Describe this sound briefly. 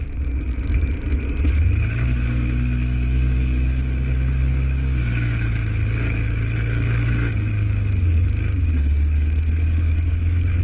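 2008 Honda XR650L's single-cylinder four-stroke engine under way, its pitch rising and falling with the throttle.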